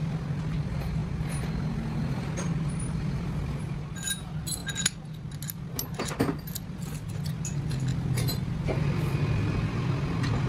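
Steady low hum of running workshop machinery, with a cluster of light metallic clinks and taps from steel machined parts being handled and fitted together, about three and a half to six and a half seconds in.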